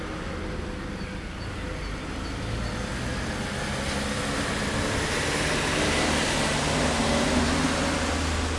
Innstraße, Innsbruck, Österreich - Morgenstimmung vor dem Haus mit Regen
vogelweide, waltherpark, st. Nikolaus, mariahilf, innsbruck, stadtpotentiale 2017, bird lab, mapping waltherpark realities, kulturverein vogelweide, morgenstimmung vogelgezwitscher, autos auf nasser fahrbahn
Innsbruck, Austria